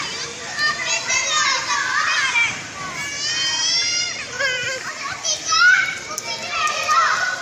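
Children shouting and calling out at play: high-pitched voices rising and falling in pitch, one call after another, with no clear words.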